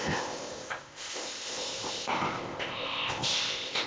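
CNC milling machine starting its cycle: a steady hiss of air, with a few louder bursts, as the automatic doors shut and a tool is loaded from the carousel into the spindle.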